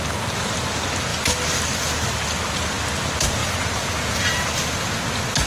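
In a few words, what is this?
knocking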